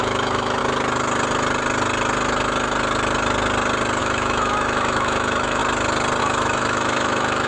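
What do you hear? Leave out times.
Motor of a Philippine outrigger boat (bangka) running steadily under way, at an even, unchanging pitch.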